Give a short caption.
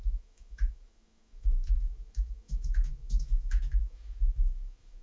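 Typing on a computer keyboard: irregular key clicks over low thuds.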